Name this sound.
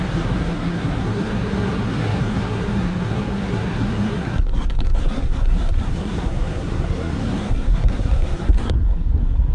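boat engine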